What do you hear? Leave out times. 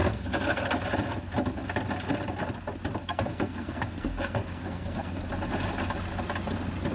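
Heavy diesel construction machinery running with a steady low engine drone.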